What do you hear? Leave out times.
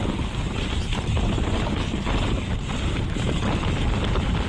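Mountain bike ridden fast over rough dirt trail: continuous wind rush on the microphone and tyre noise, broken by frequent clatters and knocks from the bike over bumps.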